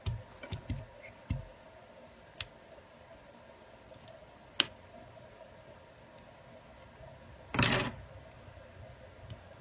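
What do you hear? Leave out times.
Hands handling an opened Xiaomi Redmi Note 10S: scattered small clicks and taps of its plastic frame and parts against the repair mat.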